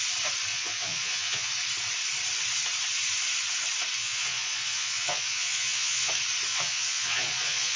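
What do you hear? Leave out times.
Shallots and petai beans stir-frying in oil in a non-stick wok with a steady sizzle while they cook down to wilt.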